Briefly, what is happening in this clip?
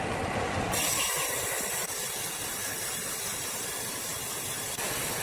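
Horizontal band sawmill cutting a slab from a large hardwood log.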